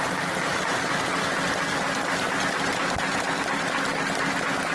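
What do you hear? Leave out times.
Envelope gluing machine running at speed: a steady, dense, rapid clatter of its rollers and feed mechanism over a low hum.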